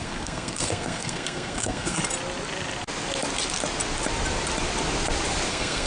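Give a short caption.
Knife chopping vegetables on a thick wooden stump cutting board: scattered knocks and taps.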